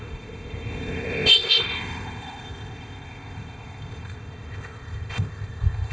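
Motor vehicle passing with its engine hum building, then two quick horn toots about a second in. A low rumble comes in near the end.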